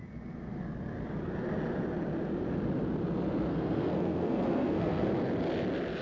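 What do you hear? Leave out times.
Jet aircraft taking off and flying past.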